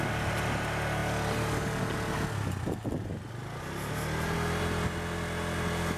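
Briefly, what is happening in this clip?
Motorbike engine pulling away under wind and road noise.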